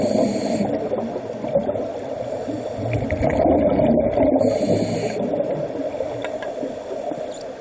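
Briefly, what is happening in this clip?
Muffled underwater sound of a scuba diver breathing through a regulator.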